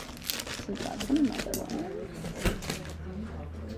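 Clear plastic packaging bag crinkling in irregular bursts as a small lock is handled inside it, with a single sharp click about two-thirds of the way through.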